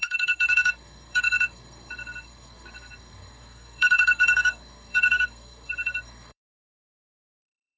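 iPhone alarm tone ringing: rapid high beeps in repeating bursts, each loud burst followed by softer ones. It cuts off suddenly about six seconds in as the alarm is snoozed.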